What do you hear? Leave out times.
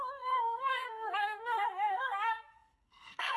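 Shiba Inu howling: a string of long, wavering calls.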